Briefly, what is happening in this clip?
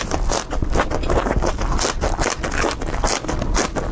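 Raw green onion stalks being bitten and chewed: a dense, continuous run of crisp crunches and snaps.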